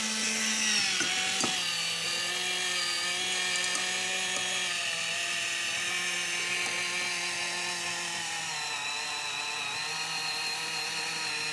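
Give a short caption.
One Touch battery-powered automatic can opener running on a can.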